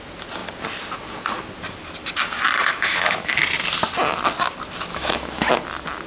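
A page of a glossy-paged book is turned by hand. It rustles and crinkles with several sharp paper snaps, loudest about three seconds in, followed by lighter handling of the pages as the book is smoothed open.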